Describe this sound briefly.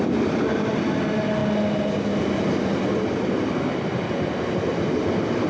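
Class 455 electric multiple unit running into the platform at close range: a steady rumble of wheels on rail.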